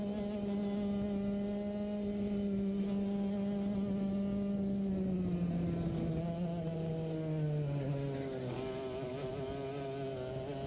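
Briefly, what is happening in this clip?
Racing kart engine heard from on board, held at high revs at full throttle.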